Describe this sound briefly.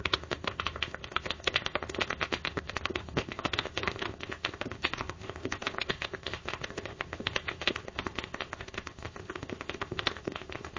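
Continuous fast typing on a mechanical keyboard fitted with KTT linear switches, Sea Salt Lemon and lubed Kang White V3, a steady stream of keystroke clacks. The Sea Salt Lemons have a slightly higher pitch.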